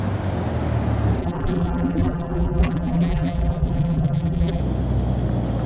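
Bentley Continental GT's twin-turbo W12 engine running at low speed as the car rolls slowly past, a steady low hum.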